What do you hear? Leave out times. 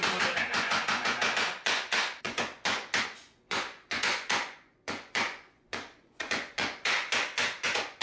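Meat mallet pounding Smarties candies in a plastic Ziploc bag against a countertop, crushing them to powder.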